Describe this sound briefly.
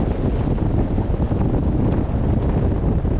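Steady wind rumbling on the microphone over the wash of the open sea.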